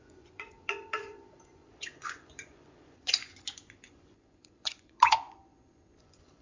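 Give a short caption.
Kitchen cooking sounds: many short clinks and taps of utensils against bowls and dishes.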